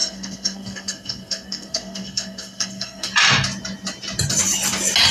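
Fast, steady ticking over a low hum, broken by a loud clank of a pot or pan on the stove about three and a half seconds in and another sharp one near the end.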